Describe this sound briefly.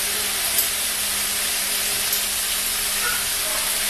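Ground beef sizzling steadily in a frying pan, an even hiss with a low steady hum beneath and a few faint ticks.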